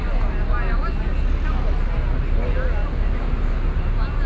Minquan E. Rd., Songshan Dist. - At the intersection
At the intersection, Traffic Sound, The crowd waiting to cross the road, Binaural recordings, Zoom H4n + Soundman OKM II
Taipei City, Taiwan, 20 January 2014, ~16:00